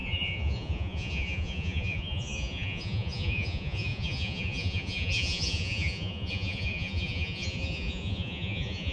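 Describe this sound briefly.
Dawn chorus: several songbirds singing and calling over one another without a break, over a steady low rumble.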